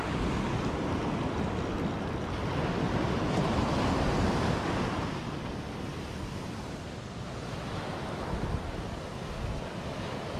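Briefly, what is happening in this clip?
Ocean surf breaking and washing up a sandy beach, a continuous rushing that swells as each wave comes in, with wind buffeting the microphone.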